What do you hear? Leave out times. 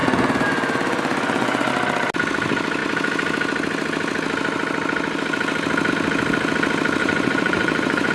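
Single-cylinder diesel engines of Kubota walking tractors running steadily while hauling loaded rice trailers through mud.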